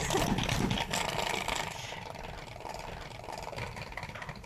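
Pump-style salad spinner drying washed escarole. The plunger is pumped in quick clattering strokes, about three or four a second, for just over a second. The basket then spins on with a fainter whir that dies away.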